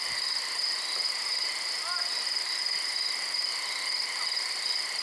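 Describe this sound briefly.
Crickets chirping, a steady high trill that pulses slightly.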